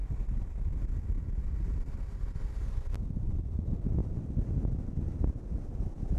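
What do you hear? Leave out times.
A boat under way: the Honda 150 four-stroke outboard running at speed over water rushing past the hull.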